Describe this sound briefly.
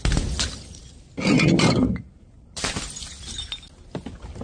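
A quick run of sharp crashes and breaking sounds as objects are smashed, with glass shattering among them.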